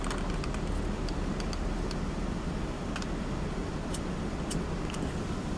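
Steady low rumble of a car's road and engine noise heard inside the cabin, with a few faint, scattered light clicks.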